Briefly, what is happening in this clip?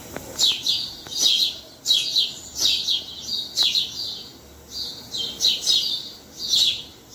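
Several sparrows chirping in quick, overlapping runs of short, sharp chirps, broken by a few brief pauses.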